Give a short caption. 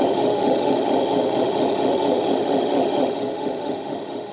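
Simulated engine idle from the JDM-168 crawler's sound module, playing through its small built-in speaker with a steady rhythmic chug.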